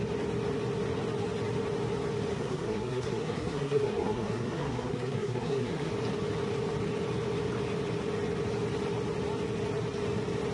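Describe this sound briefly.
Barge cobblestone-unloading machinery running steadily: a constant hum over a dense, even rushing rumble as cobblestones feed from the pile onto the conveyor in the trough.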